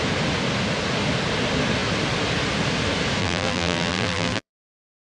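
A large, powerful waterfall rushing with a loud, steady roar of falling water. It cuts off suddenly about three quarters of the way through, leaving silence.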